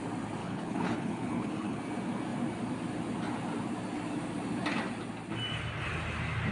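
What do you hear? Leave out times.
Diesel engine of a JCB backhoe loader running.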